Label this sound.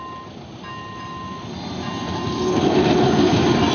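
train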